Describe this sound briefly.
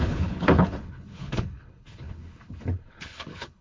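Sail cloth rustling as a roller-furling sail is rolled back up around its mast, with sharp knocks and clicks from the rig and hull.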